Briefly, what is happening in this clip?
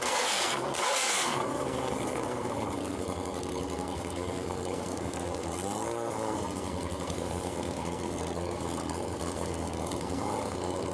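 Drag-racing motorcycle engine running at idle, steady and loud.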